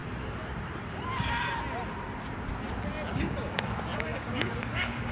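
Distant voices of players and spectators calling across an open soccer field over a steady outdoor background, with higher-pitched shouts now and then. A few faint sharp knocks come between about three and a half and four and a half seconds in.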